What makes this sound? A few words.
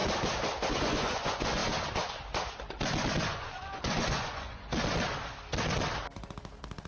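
gunfire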